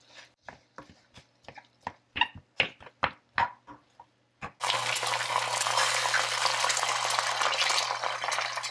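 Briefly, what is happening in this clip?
A wooden spatula scraping and knocking against a frying pan as kimchi fried rice is stirred, in a string of short irregular strokes.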